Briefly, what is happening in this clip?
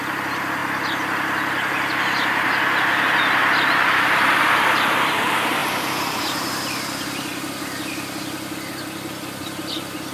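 A car engine idling steadily, with birds chirping.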